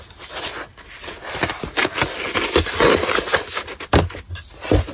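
Pages and covers of a thick handmade paper journal being turned and folded shut by hand: paper rustling and sliding, heaviest about three seconds in, with two knocks near the end as the covers come together.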